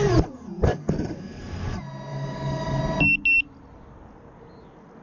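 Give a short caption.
FPV quadcopter's motors whining.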